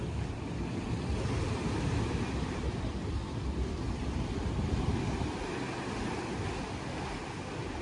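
Choppy sea waves breaking and washing against a rocky shore, with wind gusting on the microphone.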